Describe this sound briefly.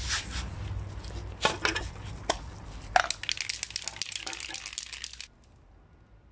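Aerosol spray-paint can spraying onto a car turn-signal housing.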